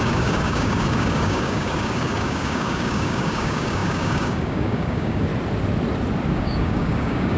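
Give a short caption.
Ocean surf washing onto the beach, heard as a steady rushing noise, with wind.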